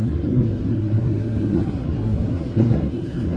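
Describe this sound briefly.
Metropolitan line S Stock train running on the track, heard from inside the carriage: a steady rumble of wheels on rails with small irregular knocks.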